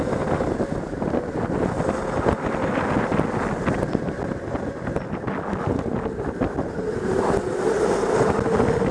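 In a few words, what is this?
go-kart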